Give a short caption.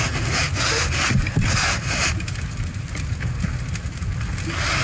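Bonfire crackling over a low steady rumble.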